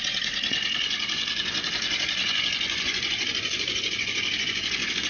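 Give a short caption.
Open-sided 4x4 passenger truck driving over sand, heard from its rear bed: the engine runs steadily under a loud rush of wind and road noise.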